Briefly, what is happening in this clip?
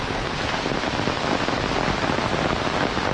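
Heavy rain falling steadily, a dense, even hiss of rain on surfaces.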